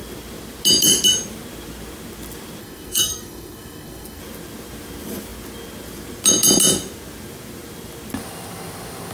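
Chopsticks clinking against a porcelain teacup while tossing candied orange peel strips in sugar: a quick run of three clinks about half a second in, a single clink midway, and another quick run of clinks around seven seconds.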